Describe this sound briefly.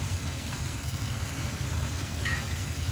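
Wok of seafood and vegetables in coconut milk cooking on a gas stove: a steady hiss, with a few short knocks and clinks as crab pieces are laid in and the glass lid is set on.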